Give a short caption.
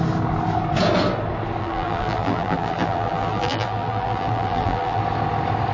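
John Deere 6155R tractor's six-cylinder diesel running steadily at idle, with a few knocks and clicks from the baler's cover and net wrap being handled.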